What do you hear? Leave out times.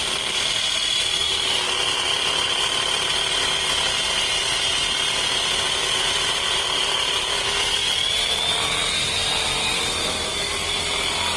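Air Hogs Twin Thunder toy RC tandem-rotor helicopter in flight: its small electric motors, gearing and rotors give a steady high-pitched whine that wavers slightly in pitch.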